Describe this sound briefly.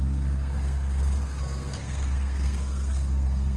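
Steady low hum of distant city traffic.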